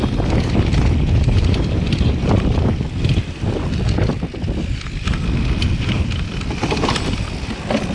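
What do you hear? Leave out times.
Wind rushing over an action camera's microphone during a fast downhill mountain-bike descent, with tyres rolling over a dirt trail and the bike rattling. Several sharp knocks from hits on the trail stand out.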